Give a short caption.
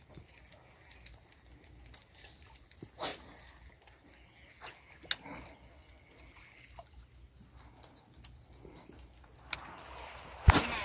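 Mostly quiet.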